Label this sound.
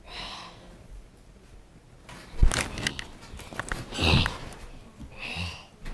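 breathing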